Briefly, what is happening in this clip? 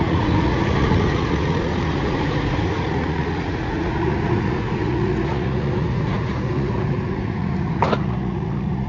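Kubota tractor's diesel engine working under load through flooded paddy mud.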